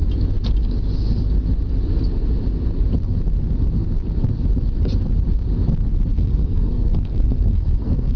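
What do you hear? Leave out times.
Steady low rumble of a moving car heard from inside the cabin: engine and tyre road noise.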